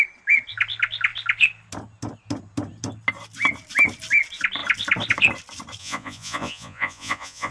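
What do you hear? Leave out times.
A small bird chirping in quick runs of short, repeated high notes, mixed with scattered knocks and scrapes of stone on stone as spices are worked on a stone grinding mortar.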